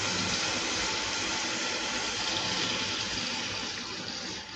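Steady wet hiss of thick yogurt marinade being poured from a bowl into a steel pot onto a chicken sitting in hot oil, fading out near the end.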